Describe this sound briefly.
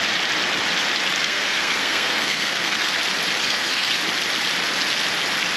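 Heavy rain pouring down in a dense, steady hiss.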